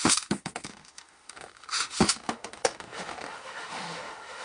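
Two Metal Fusion Beyblade spinning tops in a plastic stadium: a clatter of clicks as they come in, sharp clacks as their metal wheels strike each other about two seconds in, then a steady whirring as they spin across the stadium floor.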